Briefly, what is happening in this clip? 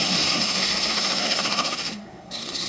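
A bent hollowing tool cutting the inside of a spinning willow bowl on a wood lathe, a steady scraping hiss of wood being removed.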